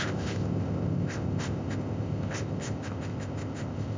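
Black felt-tip marker stroking across paper while inking lines: faint, short scratchy strokes, a few spaced apart at first, then several quicker ones in a row from about two seconds in, over a faint low hum.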